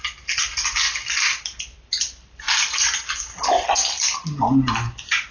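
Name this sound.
plastic bag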